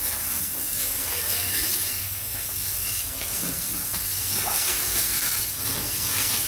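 Water from a garden hose spraying onto a wet concrete floor, a steady hiss.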